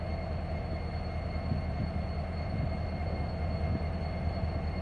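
Norfolk Southern diesel-electric locomotive engine running as the train rolls slowly forward, a steady low drone with no change in pitch or level.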